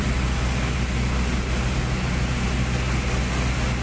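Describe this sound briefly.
Single-engine light aircraft's engine and propeller running steadily in flight, heard from inside the cabin as a deep, even drone that does not change.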